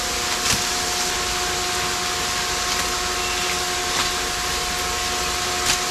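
Steady machinery hum with several held tones, over which a few short thuds sound as rockfish are tossed into a cargo net on deck; the loudest thud comes near the end.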